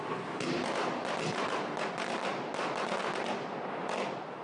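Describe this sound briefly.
Vivid Pyrotechnics El Loco compound firework cake firing its 25 mm and 30 mm tubes: a fast, continuous string of shots and bursting shells that comes in dense flurries with brief lulls.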